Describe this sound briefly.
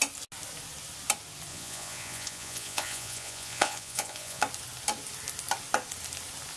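Sliced onions sizzling in hot oil in a metal kadai, frying to brown, with a steel spatula scraping and knocking against the pan as they are stirred.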